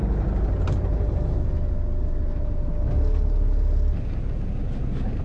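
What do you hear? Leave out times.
Small fishing boat under way: the engine running steadily with hull and water noise and occasional knocks and rattles in the wheelhouse.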